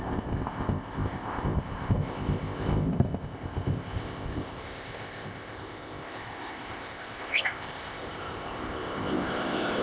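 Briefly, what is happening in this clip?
A car driving along a city street: steady engine and road noise.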